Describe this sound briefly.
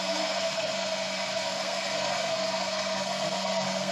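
Small electric mini chopper running steadily, blending a creamy frozen-banana mixture, with a steady hum and whir.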